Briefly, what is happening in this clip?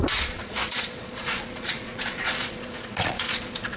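Cordless impact driver driving screws up through corner braces into the underside of a wooden butcher block countertop.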